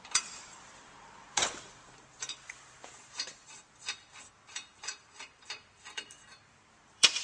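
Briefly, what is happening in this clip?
Wrench clicking and clanking on the brass temperature senders as they are unscrewed from a Toyota 22RE aluminium intake manifold.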